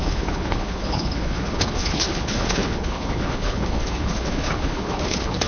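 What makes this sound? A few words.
pet collar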